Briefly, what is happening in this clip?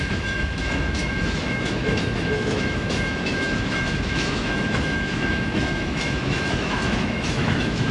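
Freight wagons rolling past, wheels clicking over the rail joints, with a steady high-pitched squeal held over the rolling noise.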